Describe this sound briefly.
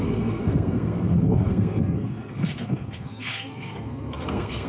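Automated side-loader garbage truck's diesel engine running as the truck drives slowly past and pulls up to the next carts.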